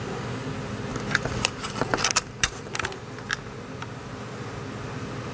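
Steady low hum and hiss with a quick run of light clicks and taps about a second in, lasting about two seconds.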